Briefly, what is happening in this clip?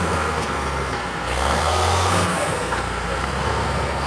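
Diesel engine of a heavy tracked crawler tractor working under load against an overturned railcar, its pitch stepping up and down as the throttle changes, over a broad rushing noise with a thin steady high whine.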